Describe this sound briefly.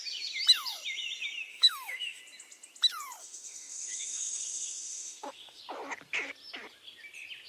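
Plains zebras barking.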